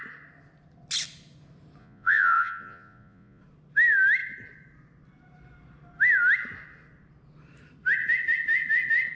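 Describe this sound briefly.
Person whistling to call a pet cockatiel.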